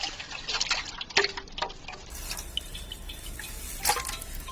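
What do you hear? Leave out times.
Goat blood poured in a thin stream into a wide metal pan, splashing and dripping, with many short splats as clotted lumps of blood slide in.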